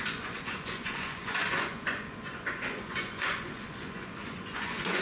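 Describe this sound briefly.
Thin computer cables being pulled through and rubbing against the sheet-steel side of a PC case: short scrapes and rustles at uneven intervals, about half a dozen in all.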